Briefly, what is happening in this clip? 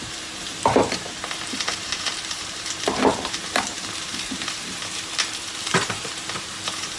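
Kitchen knife cutting king oyster mushrooms on a plastic cutting board: a dozen or so sharp knocks of the blade hitting the board, irregularly spaced, with a few softer scuffles as cut pieces are handled and dropped into a pan.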